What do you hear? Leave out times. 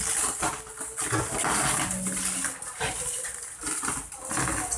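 Clear plastic stretch wrap crinkling and crackling in irregular rustles and short snaps as it is cut with scissors and pulled off by hand.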